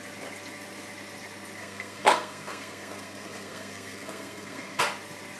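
Steady water-flow hiss and faint hum of reef aquarium equipment, broken twice by a sharp click, about two seconds and five seconds in.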